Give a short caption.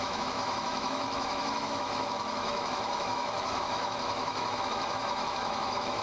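Benchtop milling machine fitted with a CNC stepper-motor kit.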